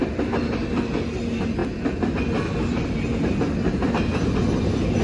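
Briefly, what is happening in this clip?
Covered hopper cars of a long freight train rolling past over a level crossing: a steady heavy rumble with a rapid, continuous clatter of steel wheels on the rails.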